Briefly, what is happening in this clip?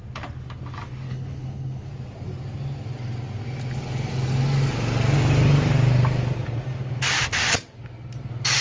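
Compressed air from an air-gun nozzle blown through the body of a Suzuki Satria F vacuum carburetor to dry its passages after carb cleaner. A low hum and a softer hiss come first.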